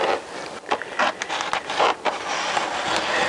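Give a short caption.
A large knife slicing and scraping through the tape and wrapping of a cardboard parcel, in irregular strokes with small clicks and crinkles.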